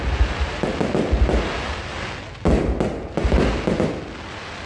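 Fireworks bursting overhead in a rapid string of sharp bangs with crackling between them, the loudest bang about halfway through.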